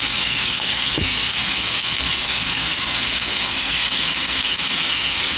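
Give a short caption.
Thin-sliced steak sizzling in oil in a nonstick frying pan, stirred with a wooden spoon. A few sharp knocks stand out.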